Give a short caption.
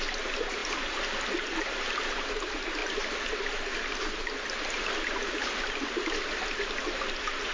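Small stream running over stones, a close, steady trickle of water.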